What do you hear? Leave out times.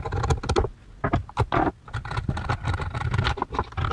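Toothbrush bristles scrubbing the metal base plate and terminals of an electric kettle's heating element in quick, irregular strokes, with sharp clicks and knocks as the parts and spade connectors are handled. The scrubbing comes in several stretches with short pauses between them.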